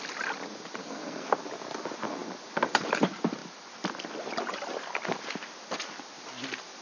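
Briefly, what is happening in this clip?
An inflatable pontoon boat and gear being handled at the water's edge.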